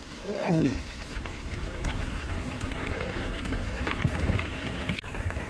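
Mountain bike rolling down a dirt and gravel trail: an even crackly hiss of tyres over loose ground with scattered sharp clicks. A short falling vocal call sounds about half a second in.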